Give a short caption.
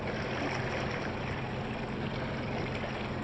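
Steady rush and trickle of sea water along a small tour boat's hull, with a low steady hum underneath.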